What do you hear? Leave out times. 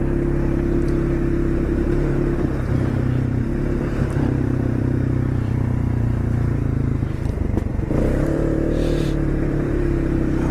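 Polaris Sportsman 570 ATV's single-cylinder four-stroke engine running under way, its pitch rising and falling again and again as the throttle is opened and eased.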